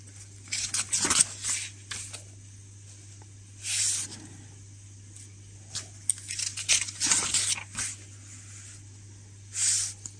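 Paper pages of a small printed booklet being handled and turned by hand: bouts of dry rustling and page flips every two to three seconds, over a low steady hum.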